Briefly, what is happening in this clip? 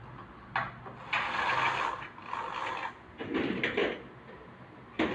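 Combi blind being handled and fitted: scattered clicks, knocks and rattles from the headrail going into its brackets and the bead chain and clutch mechanism being worked.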